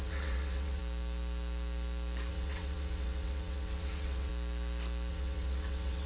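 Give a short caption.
Steady electrical mains hum with its evenly spaced overtones in the audio feed, with a couple of faint brief noises.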